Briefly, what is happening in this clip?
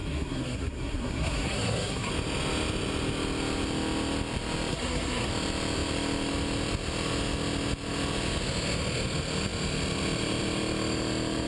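Vintage motorcycle engine running under way, heard from on board, its pitch rising and falling several times, over steady wind noise.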